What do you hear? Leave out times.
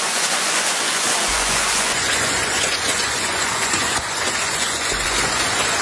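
Heavy hail pelting down, a dense steady rush of countless small impacts.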